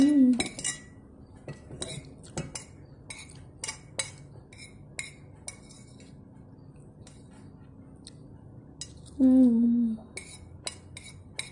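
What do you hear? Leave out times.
Metal spoon and fork clinking and scraping against plates during a meal of noodles, in scattered irregular clicks with a few sharper knocks.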